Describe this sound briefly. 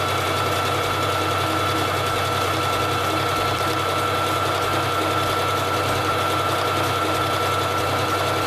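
Singer Fashion Mate 3333 electric sewing machine running at a steady speed, stitching a honeycomb decorative stitch.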